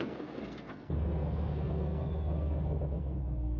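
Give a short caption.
Willys CJ-2A Jeep's engine running steadily at low speed under load as it crawls over rocky ground on ATV tires, heard close up from beneath the vehicle.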